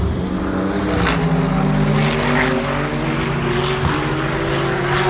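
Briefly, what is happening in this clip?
BMW M4 GT3's twin-turbo straight-six race engine under acceleration.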